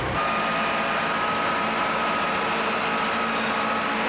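Cat telehandler's diesel engine running steadily, with a high steady whine over it that sets in about half a second in.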